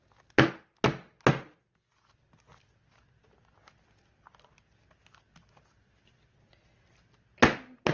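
A paper-lined wooden loaf mold full of freshly poured soap batter knocked down on the tabletop: three thunks in quick succession about half a second in, then two more near the end, with faint handling noise between.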